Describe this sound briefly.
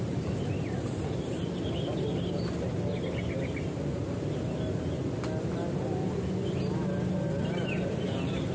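Outdoor ambience of scattered short bird chirps and a steady high insect drone, over a low steady rumble.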